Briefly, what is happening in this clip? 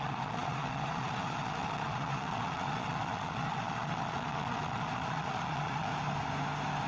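New Holland CX8.70 combine harvester working under load while harvesting barley: a steady engine hum under a loud, even rush of threshing machinery as straw is thrown out of the back.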